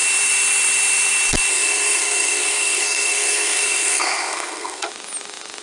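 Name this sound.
vacuum motor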